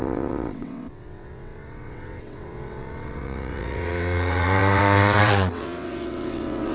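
Kawasaki Ninja 300's parallel-twin engine through an Akrapovic carbon-fibre slip-on exhaust with the noise killer removed, a loud deep sound, accelerating hard. The revs climb and drop back at gear changes about one and two seconds in, then climb for a long pull before dropping sharply about five and a half seconds in and running steadier.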